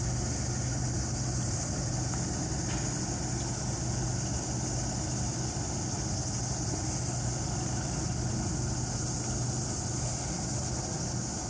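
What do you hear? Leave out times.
Steady low drone of idling ship engines, with a constant high-pitched hiss above it.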